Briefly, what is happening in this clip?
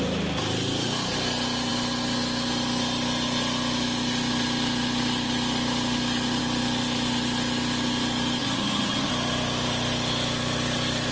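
Single-cylinder air-cooled 186FA diesel engine running on filtered waste vegetable oil.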